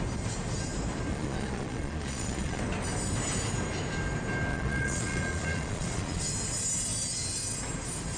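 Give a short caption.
Double-stack container well cars of a freight train rolling past with a steady low rumble and a high hiss, and the wheels squealing now and then.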